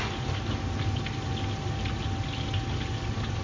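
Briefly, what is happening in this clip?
Steady noise of commercial gas wok burners and the kitchen extractor hood running, with a low hum and a constant tone.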